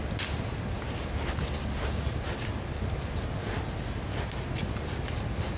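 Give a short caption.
An ESEE Laser Strike knife blade shaving curls down a wooden stick to make a feather stick: a series of soft scraping strokes.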